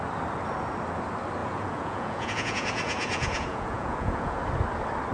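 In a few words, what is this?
bird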